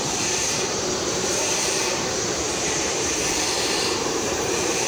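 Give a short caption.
Steady rushing hiss of high-pressure LPG gas burners firing under large karahi woks, unbroken throughout.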